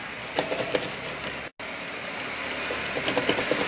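Steady hum and hiss of a claw-machine arcade, with a few small clicks in two short clusters. The sound drops out completely for a split second about halfway through.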